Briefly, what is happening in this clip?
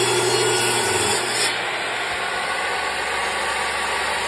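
SKIL jobsite table saw ripping a long softwood board lengthwise, the spinning blade cutting steadily through the wood.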